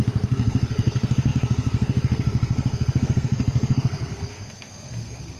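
Small motorcycle engine running at a steady idle, a fast even low beat, which dies away about four seconds in.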